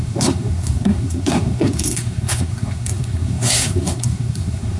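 Homemade slime being squeezed and kneaded by hand, giving a run of small sharp clicks and pops, then one longer rustling squish a little after three and a half seconds in.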